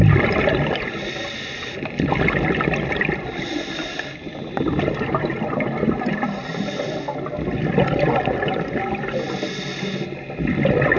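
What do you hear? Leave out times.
Scuba diver breathing through a regulator underwater.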